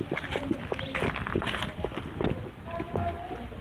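Shuffling and handling noises with scattered light knocks, and one sharp knock about halfway through.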